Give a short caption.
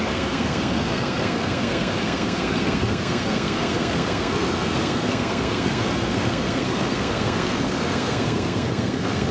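Steady rush of a large waterfall and the whitewater river feeding it, heard close up, with wind buffeting the microphone.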